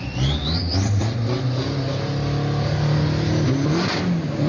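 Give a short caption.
Racing pickup truck engines revving and running at a drag-strip start line.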